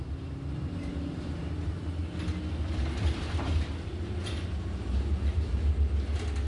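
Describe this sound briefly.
Inside a moving Iveco Urbanway city bus: a steady low rumble from the engine, drivetrain and road, with the engine note drifting a little in pitch. A few sharp knocks and rattles from the bus's fittings come through now and then.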